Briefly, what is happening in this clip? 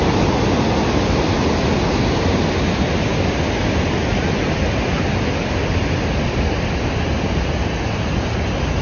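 Steady rushing noise of the Montmorency Falls waterfall.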